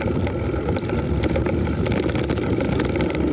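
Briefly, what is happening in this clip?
Wind rushing over the microphone and mountain-bike tyres rolling on a loose gravel dirt road while descending, with constant small rattles and knocks from the bike over the bumps.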